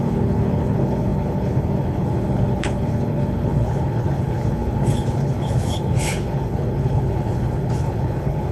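Hands rolling baguette dough and smoothing a cloth towel on a stone countertop: faint rubbing and brushing, with a single click about two and a half seconds in, over a steady low background rumble.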